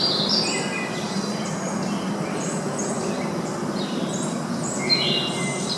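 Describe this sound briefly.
Small woodland songbirds chirping and singing in short, repeated phrases over a steady background hiss.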